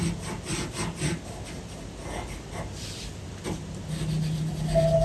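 Pencil drawn over paper in short, faint scratchy strokes, tracing lines of a picture. A low steady hum comes in about four seconds in.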